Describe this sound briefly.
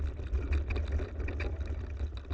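A mountain bike riding over a dirt forest trail: tyre noise on the dirt and the bike rattling, with scattered clicks and knocks over bumps and a steady low rumble throughout.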